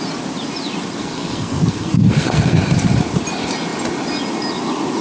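Footsteps crunching in snow: a short cluster of low, dull crunches lasting about a second and a half, near the middle. Otherwise near silence.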